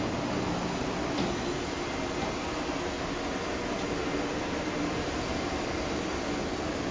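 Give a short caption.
Steady hum of a Taipei Metro C381 train standing at the platform with its doors open.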